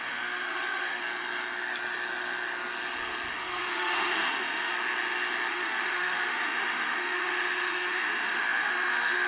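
Dwight D. Eisenhower CB base radio's speaker hissing with receiver static. The static gets louder about three and a half seconds in and cuts off suddenly near the end.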